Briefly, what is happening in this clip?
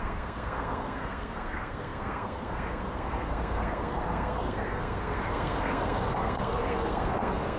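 Steady road traffic on an elevated roadway: cars passing close by.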